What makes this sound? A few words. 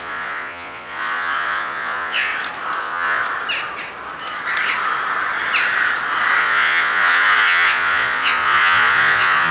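crow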